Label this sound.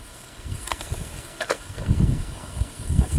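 voice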